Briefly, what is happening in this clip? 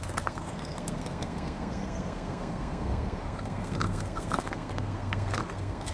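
Footsteps crackling through dry twigs and undergrowth, in scattered clusters, over a steady outdoor background with a few faint bird chirps.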